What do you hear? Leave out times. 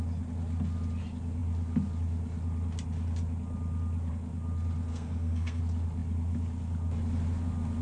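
Inboard diesel engine of a Sun Odyssey 379 sailing yacht running steadily under motor.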